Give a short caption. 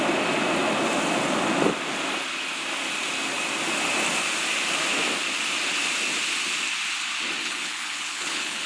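Dump truck's diesel engine revved to drive the hydraulic hoist as the bed tips up, with a steady whine, while a load of crusher rock slides out of the bed onto the pile in a continuous rushing rumble.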